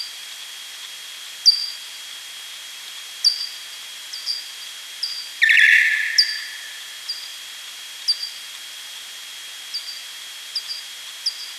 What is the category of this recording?
Soundscapes > Nature